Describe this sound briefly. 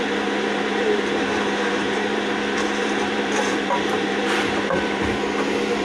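Steady hum with several fixed tones, broken by a few sharp clicks.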